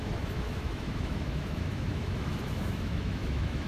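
Wind buffeting the microphone outdoors: a low, uneven rumble with no other clear sound.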